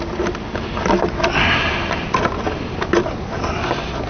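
Handling noises from an RC buggy: several light clicks and knocks as its plastic body shell is handled and the car is set down on the tarmac, with no motor running.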